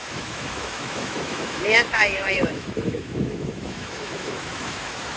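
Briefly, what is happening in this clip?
Sea waves washing onto a pebble beach, with wind buffeting the phone's microphone.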